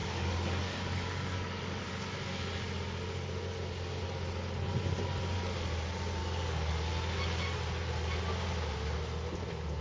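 Diesel engine of a MAN tanker truck running steadily under load as it climbs a steep dirt track with its tank full of water. A few short thumps come near the end.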